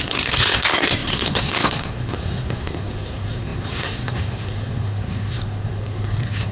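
Foil wrapper of a Yu-Gi-Oh booster pack crinkling and tearing open in quick bursts for about two seconds, then near quiet with a faint click as the cards are handled.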